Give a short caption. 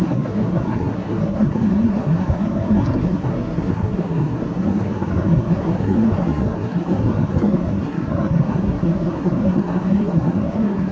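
Steady low rumble of a car driving along a road, heard inside its cabin: engine and road noise with small swells in loudness.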